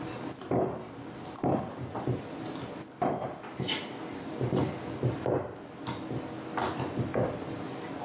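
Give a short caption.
Wet hands poking and squelching sticky sourdough dough in a glazed mixing bowl, working the levain into the autolysed dough.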